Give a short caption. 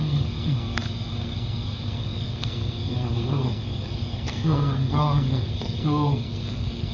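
Crickets chirring in a steady high trill.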